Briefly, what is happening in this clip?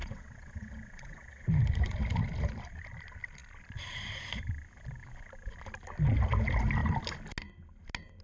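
Scuba diver's regulator breathing underwater.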